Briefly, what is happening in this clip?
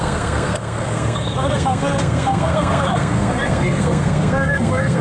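Steady roadside traffic rumble with passing vehicles, and indistinct voices in the background.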